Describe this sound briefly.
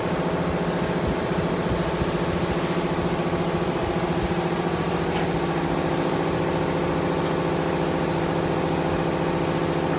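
Steady mechanical hum of PVC window profile welding machinery running, made of several constant tones with no breaks or knocks.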